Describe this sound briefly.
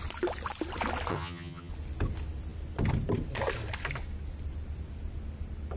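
A hooked fish splashing at the surface beside a small wooden fishing boat.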